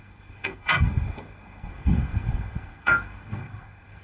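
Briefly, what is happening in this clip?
Morris Oxford engine being turned over by hand with its starting handle: a few sharp metallic clicks and low thumps as the handle engages and the engine is pulled round against compression. The engine does not fire.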